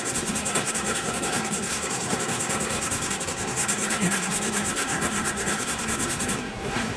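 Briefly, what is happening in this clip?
Pencil scratching on drawing paper in quick, repeated strokes, faint, over a low steady hum.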